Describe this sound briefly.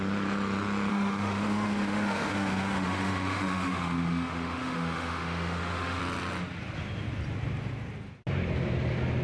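Diesel garden pulling tractor engine running hard at high revs while pulling a sled. Its pitch sags a little mid-pull and climbs again.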